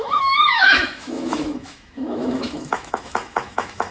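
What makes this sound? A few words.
dog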